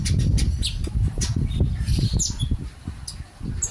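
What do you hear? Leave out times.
Caged konin (kolibri ninja sunbird) chirping and twittering in quick, high, short bursts, over a loud, uneven low rumbling noise.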